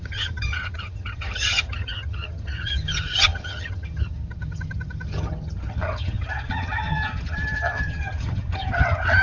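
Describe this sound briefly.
Native chickens clucking and squawking as they are caught and carried by the legs.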